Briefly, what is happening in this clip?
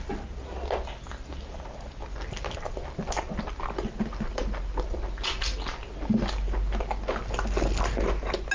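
Close-miked chewing and wet lip-smacking of chicken chaap and rice eaten by hand.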